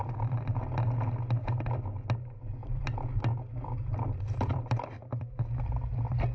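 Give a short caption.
Bicycle being ridden, heard from its handlebars: a loud, steady low rumble with frequent knocks and rattles as the bike rolls over bumps.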